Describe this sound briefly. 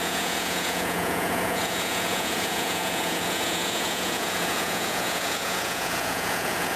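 Massey Ferguson 399 tractor's diesel engine running steadily as it pulls a forage harvester and silage wagon past.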